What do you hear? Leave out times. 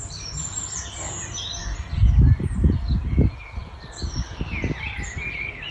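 Songbirds chirping and singing, several voices overlapping in quick high twitters. A few low rumbles come through.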